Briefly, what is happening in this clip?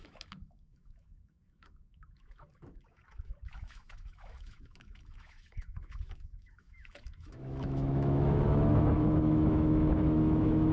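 A boat's outboard motor running under way, with wind and water rush.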